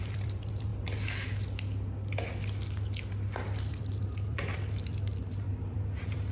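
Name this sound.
food mixing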